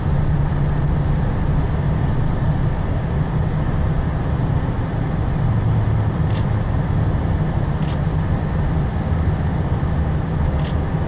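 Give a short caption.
Airbus A320 cockpit noise while rolling on the runway after landing: a steady low rumble, with a few faint clicks scattered through it.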